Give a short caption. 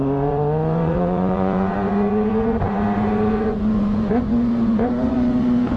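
Motorcycle engine running on the road.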